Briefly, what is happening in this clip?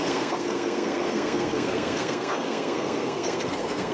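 Class 52 'Western' diesel-hydraulic locomotive, with twin Maybach V12 diesel engines, running as it approaches.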